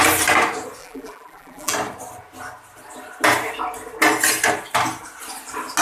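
Metal spatula clinking and scraping against a steel plate and a metal cooking pan as fried tilapia pieces are lifted into the boiling curry: a series of sharp clanks, about six, with short ringing.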